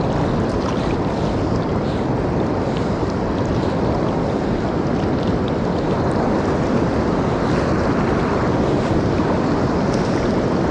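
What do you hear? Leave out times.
Steady rushing of a shallow river rapid running over rocks, growing gradually a little louder.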